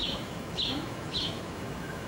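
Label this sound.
bird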